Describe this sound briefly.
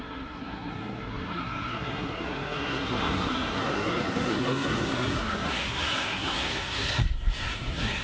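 InterCity train hauled by an electric locomotive approaching and passing at speed.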